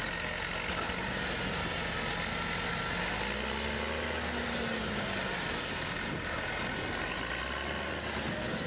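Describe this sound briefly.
Challenger crawler tractor's diesel engine running as it pushes silage.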